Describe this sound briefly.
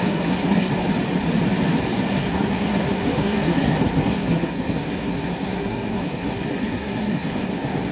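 Freight train passing.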